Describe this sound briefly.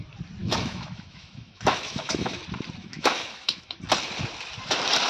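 Blade chopping into coconut palm fronds.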